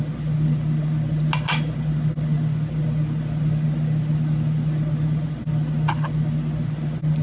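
Small sharp plastic clicks as the clear plastic ice cubes of a miniature toy ice cube tray are handled out of and back into the tray: a loud double click about one and a half seconds in, a faint one later and a few more near the end. A steady low hum runs underneath.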